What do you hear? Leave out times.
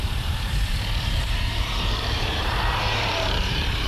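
M109 self-propelled howitzer driving on its tracks, its diesel engine giving a steady low rumble with no gunfire.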